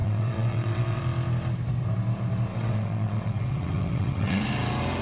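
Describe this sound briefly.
The engine of a donk drag car on big rims.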